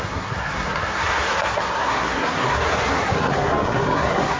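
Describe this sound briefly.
Wind buffeting the microphone in a steady low rumble, mixed with the noise of car traffic passing alongside.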